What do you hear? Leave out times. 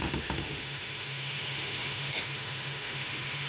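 Sliced onions sizzling in hot oil in a pan while a spoon scrapes and knocks against the pan as they are stirred; they are being sautéed with a little salt to soften them faster.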